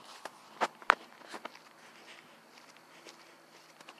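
Footsteps of a person walking on a paved road: a few sharp steps in the first second and a half, then fainter.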